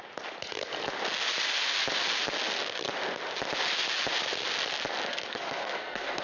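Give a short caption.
Zena fireworks in a grand-finale barrage.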